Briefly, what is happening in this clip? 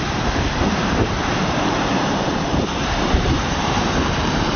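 Wind blowing on the microphone, a heavy, unsteady low rumble over a steady wash of sea and surf.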